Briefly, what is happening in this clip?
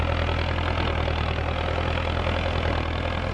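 Belarus 1025 tractor's turbocharged four-cylinder diesel engine running steadily under load while pulling a tillage implement through the soil, a deep unbroken drone.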